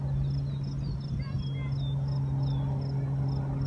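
Birds singing in open air: a high chirp repeated about three times a second and scattered short downward-sweeping calls, over a steady low hum.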